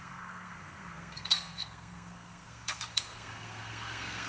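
Steel parts clinking against a steel machine vise: one short ringing metallic clink about one and a half seconds in, and two more close together around three seconds in, over a steady low hum.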